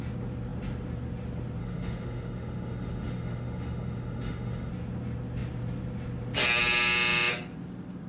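Clothes dryer buzzer sounding once, loud and about a second long, roughly six and a half seconds in: the signal that the drying cycle has ended. Before it, a steady low hum that stops as the buzzer starts.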